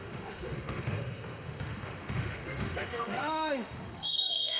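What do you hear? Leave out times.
Basketball game in a gymnasium: a ball bouncing on the hardwood court amid shouting from players and spectators, echoing in the large hall.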